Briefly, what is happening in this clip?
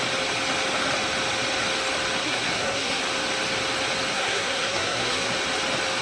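Old desktop PC running: a steady whir of its fans and drives with a constant faint hum.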